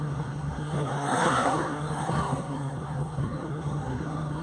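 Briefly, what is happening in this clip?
Steady engine and road hum heard from inside a moving car.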